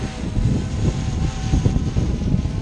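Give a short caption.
Hubsan X4 quadcopter's small electric motors and propellers whirring as it hovers and flies low, with gusts of wind rumbling on the microphone.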